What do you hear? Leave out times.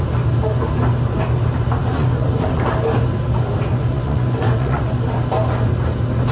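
LG DLE7300WE electric clothes dryer running, its drum turning with a steady low hum as a load of bed linens tumbles. Light, irregular ticks and taps are scattered throughout.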